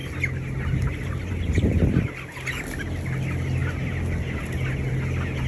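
A large flock of young broiler chickens peeping and clucking, with many short calls scattered through, over the steady low hum of the shed's ventilation fans. A brief low rumble about two seconds in is the loudest moment, and another comes near the end.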